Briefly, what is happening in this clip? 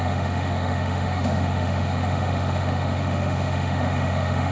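Combine harvester with a straw-chopping attachment running steadily, a constant low engine drone with the hum of its threshing and straw-chopping works, as it goes back to cutting wheat.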